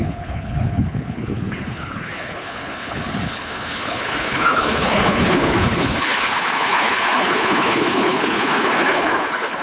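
Sanyo Electric Railway electric train passing through a station at high speed: the noise of wheels and running gear builds as it approaches, is loudest as the cars rush past in the middle, then fades as it recedes.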